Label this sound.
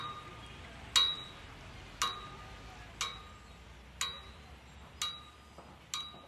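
chime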